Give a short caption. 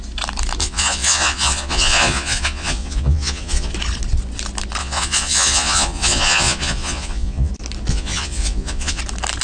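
Foil wrappers of Prestige football card packs being torn open and crinkled by hand, with the cards inside being handled: repeated bursts of tearing and rustling with short pauses between them.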